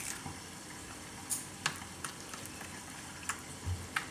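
A spoon stirring powdered sugar into thick strained yogurt in a bowl. It makes scattered clicks and a few short scrapes where it knocks and drags against the bowl.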